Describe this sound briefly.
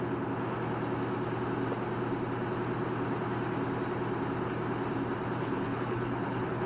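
Fire engine's engine running steadily at idle, a constant low drone with no change in speed.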